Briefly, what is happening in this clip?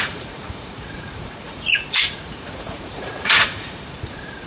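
Parrots giving short, separate squawks and chirps.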